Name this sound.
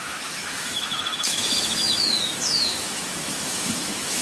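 machete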